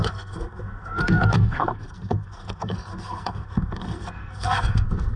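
A plastic tailgate trim panel being pulled off by hand, its push-in clips working loose: scattered light clicks and plastic creaks, a short squeak and a pair of sharp knocks about one and a half seconds in, and a brief scrape near the end.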